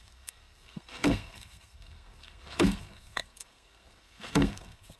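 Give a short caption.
Axe chopping into a dead, weathered log.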